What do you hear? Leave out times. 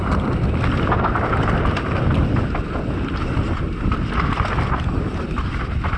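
Enduro mountain bike descending a rough forest trail at race speed: wind rushing over the microphone and tyres rolling over dirt and rock, with frequent knocks and rattles from the bike as it hits bumps.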